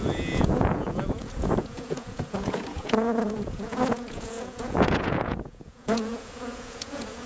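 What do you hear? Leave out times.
Honeybees buzzing in a steady hum around an opened hive, disturbed as their frames are lifted out. Knocks and scrapes of wooden hive frames and boxes being handled come through at intervals, with a couple of louder rustles.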